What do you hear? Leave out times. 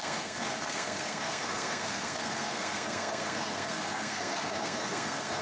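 A steady hiss, with a few short sharp clicks over it as cats chew and tear at a raw chicken in a steel bowl.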